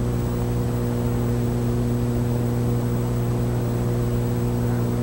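Steady electrical mains hum over faint hiss, with no speech: a low hum carrying a few higher steady tones, unchanging throughout.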